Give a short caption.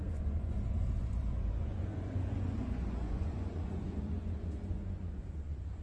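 Diesel truck engine idling with a steady low rumble.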